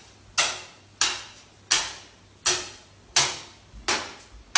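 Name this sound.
tapping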